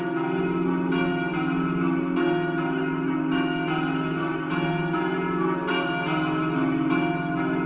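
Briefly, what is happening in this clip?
Church bells swinging in full peal for the 'dopli' festive ringing. Strokes follow one another in a steady rhythm, and their tones ring on and overlap.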